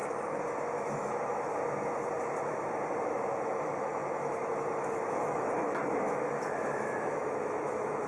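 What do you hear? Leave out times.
Steady running noise heard inside the passenger cabin of a JR Hokkaido Super Kamui limited express electric train at speed, with a faint steady hum.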